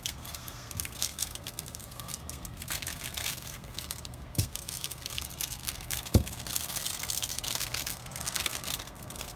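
Plastic wrapping on a sealed deck of trading cards crinkling and tearing as it is picked at and peeled off by hand, stubborn to come off. Two knocks about four and six seconds in, the second the loudest.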